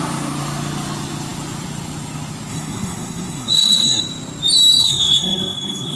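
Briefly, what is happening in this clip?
A motor vehicle passes, its low rumble swelling and fading away.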